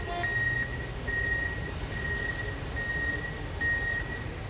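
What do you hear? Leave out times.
A rail maintenance-of-way track machine on the move.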